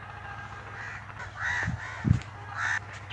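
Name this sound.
crow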